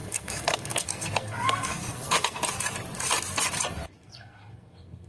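Hands rubbing spice into pieces of raw catla fish head on a steel plate: quick clicks, knocks and wet slaps as the pieces are turned against the metal. It stops abruptly about three and a half seconds in and goes quiet.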